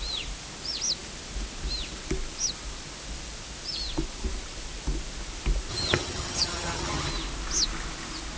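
Puma cubs calling with short, high-pitched chirping whistles that rise and fall, about one a second, over a steady low rumble.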